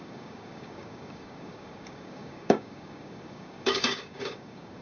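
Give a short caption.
Metal kitchen tongs clicking and tapping against a plastic bowl and a china plate while marinated beef short ribs are lifted across.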